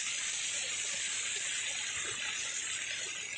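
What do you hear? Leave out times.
Steady rain falling.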